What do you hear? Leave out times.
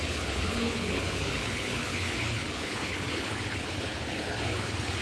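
Steady background noise with a low rumble.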